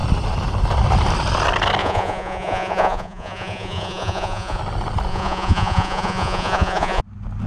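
Small 1:18-scale RC monster truck driving on concrete: its little 260 electric motor whines, rising and falling with the throttle, over the hiss and scrape of its tyres. The sound breaks off sharply near the end and then comes back.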